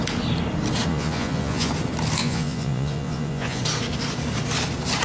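Paper pages of a picture book being handled and turned: faint rustles and light taps, with one sharper click about two and a half seconds in and a fuller page rustle near the end.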